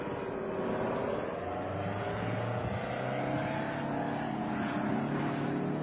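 V-22 Osprey tiltrotor's engines and rotors running as the aircraft rolls out of control, a steady drone with a whine that wavers up and down in pitch and a lower hum joining about one and a half seconds in.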